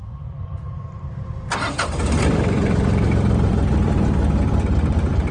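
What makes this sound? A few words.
tractor engine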